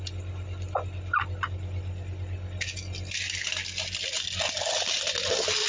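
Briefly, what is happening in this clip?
A cupful of metal coins being poured out onto a cloth: a few single clinks.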